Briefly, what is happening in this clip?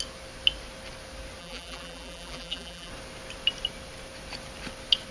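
Scattered light clicks and ticks of a can tap valve's thumb screw and fittings being turned by hand, about a dozen spread irregularly, over a faint steady hum.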